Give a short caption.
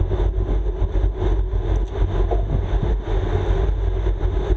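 Wind rushing over the microphone of a road bike racing at speed on a tarmac circuit, mixed with tyre and road noise: a loud, steady rumble with no break.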